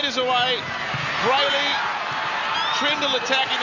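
Rugby league TV broadcast audio: a commentator talking over steady stadium crowd noise as a try is scored.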